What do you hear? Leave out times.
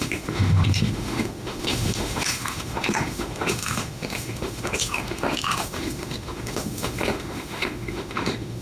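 Close-miked wet chewing and mouth sounds from eating stretchy cheese: an irregular run of sticky clicks and smacks.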